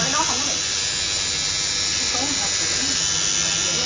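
Electric tattoo machine buzzing steadily as the artist works the needle into the skin of a client's back.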